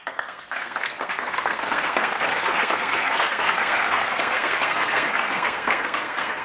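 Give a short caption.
Applause from many hands clapping.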